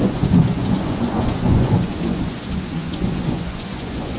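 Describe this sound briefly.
Heavy rain falling steadily.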